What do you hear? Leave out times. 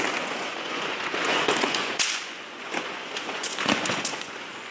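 Many firecrackers and fireworks going off at once, near and far.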